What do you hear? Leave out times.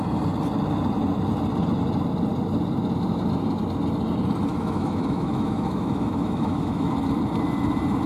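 Rice combine harvester running steadily, a continuous low machine drone.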